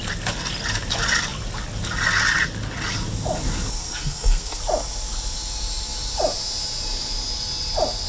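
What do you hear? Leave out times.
Fishing reel clicking and line rustling as a snatch hook is pulled across the water.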